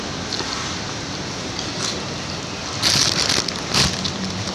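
A person slurping and eating instant noodles. There is a noisy slurp about three seconds in, followed by a shorter one a second later.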